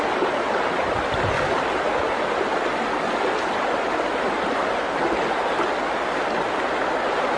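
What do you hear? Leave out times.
Shallow, stony river flowing steadily, a continuous rush of water over rocks.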